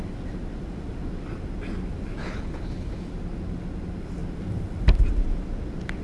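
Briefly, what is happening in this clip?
Indoor bowls arena ambience.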